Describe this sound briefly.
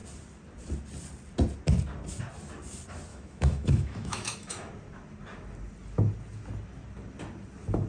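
Dough being rolled and pressed by hand on a wooden board: soft rubbing broken by scattered knocks against the board.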